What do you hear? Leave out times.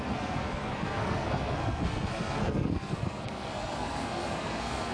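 Wind buffeting the microphone over a steady rumble of street traffic.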